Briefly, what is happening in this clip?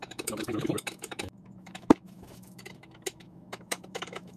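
Small metal clicks and clinks of nuts, washers and a wrench being handled on a J-type overdrive housing while nuts are threaded onto its studs.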